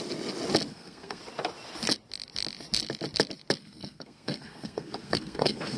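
Deck gear and lines being handled on a small sailboat: a run of irregular clicks, knocks and light rattles over a faint hiss.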